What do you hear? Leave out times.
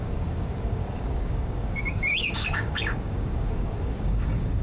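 Black-crested bulbul (cucak kuning) singing in short bursts.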